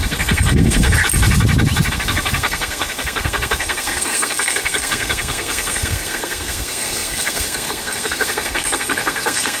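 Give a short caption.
An adult poodle panting rapidly.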